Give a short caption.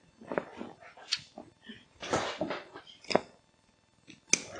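A roll-top waterproof backpack being handled: the stiff coated waterproof fabric rustles and crinkles in irregular bursts as the rolled top is bent over, with a few sharp clicks.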